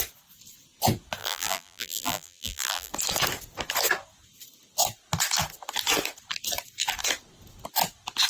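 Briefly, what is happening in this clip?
Glossy slime being pulled and peeled out of a plastic palette tray: dense, irregular sticky crackles and pops, with two brief pauses.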